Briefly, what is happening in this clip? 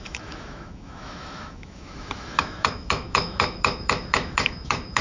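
Hammer tapping on steel at a backhoe's front wheel hub, working the cotter pin out of the spindle nut.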